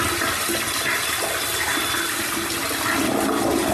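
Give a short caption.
Crane Plumbing Galaxy tank toilet flushing.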